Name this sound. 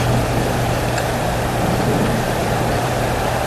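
metal detector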